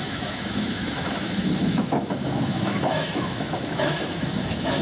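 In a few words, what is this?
steam locomotive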